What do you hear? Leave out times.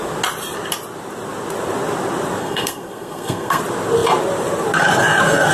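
Metal spoon stirring a thick batter in an aluminium kadai: a few light clicks of metal on the pan.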